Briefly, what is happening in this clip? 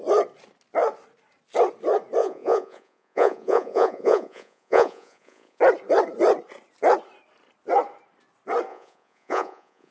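A dog barking over and over, in quick runs of several barks separated by short pauses.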